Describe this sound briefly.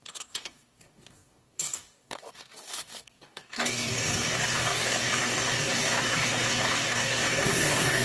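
Scattered sharp metallic clicks and clinks as a drill bit and drill chuck are handled and set up on a metal lathe.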